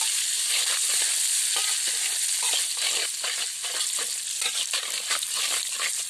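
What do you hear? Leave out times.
Food frying in hot oil in an aluminium wok, with a spatula scraping and clicking against the pan as it is stirred.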